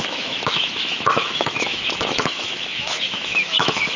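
A volleyball being struck and bouncing on a hard court: a series of sharp slaps, irregularly spaced, the loudest about a second in.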